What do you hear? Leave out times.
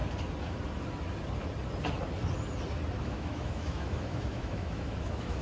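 Escalator running: a steady low rumble from the moving steps and drive.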